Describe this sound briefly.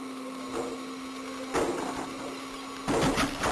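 A stationary radio-controlled car giving a steady hum, heard through its onboard microphone.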